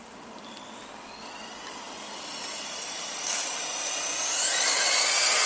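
Electric RC car's motor whining at speed as it drives closer, the high whine climbing in pitch and growing louder. It is loudest as the car passes near the end.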